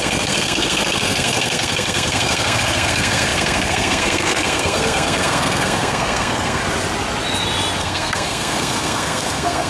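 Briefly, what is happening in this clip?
Street sounds.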